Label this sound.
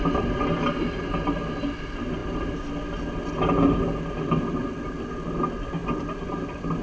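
mechanical hum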